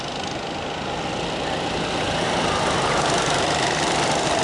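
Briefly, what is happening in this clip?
Several go-kart engines running as the karts race round the track, the sound swelling and fading as they pass.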